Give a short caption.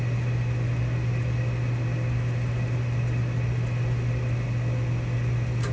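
Gas furnace draft inducer motor running with a steady low hum while the furnace goes through its ignition sequence, in the run-up to the burners lighting.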